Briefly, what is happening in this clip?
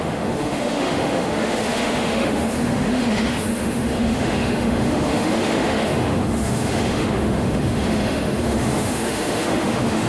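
Double-stack intermodal freight train's well cars rolling past close by: steady loud noise of steel wheels on the rails, with the clickety-clack of wheels over the rail joints.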